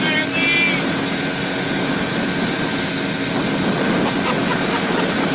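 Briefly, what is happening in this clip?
Outboard motor of a small open boat running steadily at high throttle, its drone held under a dense rush of wind and water.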